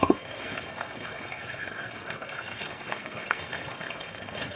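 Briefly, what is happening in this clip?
Air blown through a bamboo blow pipe into the embers of a wood fire, sounding a steady horn-like note with overtones in two long blows.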